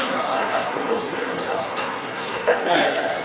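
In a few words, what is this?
slam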